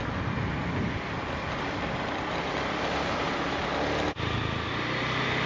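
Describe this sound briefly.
Small scooter engine running steadily while riding on the road, its note shifting up and down a few times.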